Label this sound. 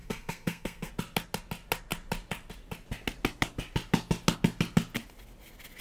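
flour sieve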